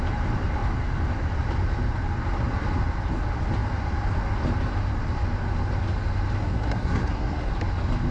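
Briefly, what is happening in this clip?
JR Joban Line electric commuter train running at speed, heard from just behind the driver's cab: a steady low rumble of wheels on rail with a few faint clicks.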